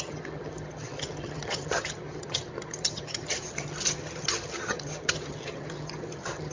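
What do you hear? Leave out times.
Crunchy thin-crust cheese pizza being bitten and chewed close to the microphone.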